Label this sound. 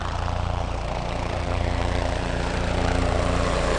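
drone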